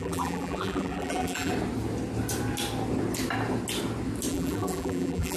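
Sounds of eating crispy pata and rice: scattered sharp clicks and taps of cutlery on plates and crunchy chewing, irregular at about one or two a second, over a faint low hum.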